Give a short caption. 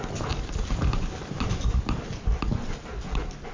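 Footsteps on the rough stone and debris floor of a disused railway tunnel.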